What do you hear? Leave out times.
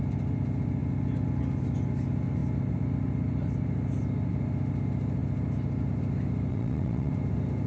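Diesel engine of a Class 158 diesel multiple unit running under power as the train pulls away and accelerates, heard from inside the carriage.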